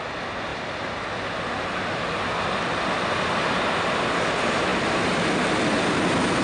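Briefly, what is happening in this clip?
Passenger train hauled by an EP07 electric locomotive running into a station and passing close by.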